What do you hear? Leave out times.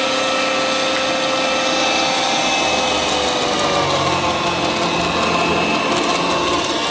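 Two kitchen juicers running together: an electric citrus juicer whirring, its motor pitch sagging and recovering as orange halves are pressed down on the reamer, and a vertical slow juicer grinding carrots.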